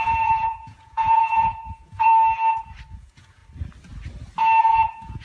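Fire alarm speakers of a Siemens MXL-V voice-evacuation system sounding the temporal-three evacuation tone: three half-second beeps, a pause, then the next group beginning. This tone alternates with the recorded evacuation message.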